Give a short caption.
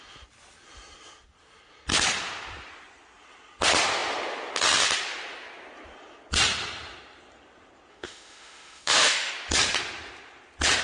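A pair of World Class Fireworks 'Beyond The Glory' five-shot roman candles firing.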